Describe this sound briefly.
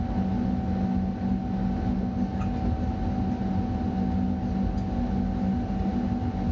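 Electric train heard from inside the driver's cab while running steadily along the track: a constant rumble with a steady hum and whine over it, and a few faint clicks.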